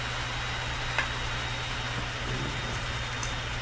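Steady low hum with an even background hiss, and a faint tick about a second in.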